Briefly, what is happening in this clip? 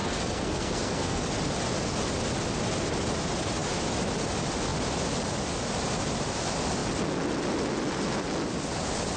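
Steady rushing road and wind noise of a car driving along a mountain road, with wind on the microphone.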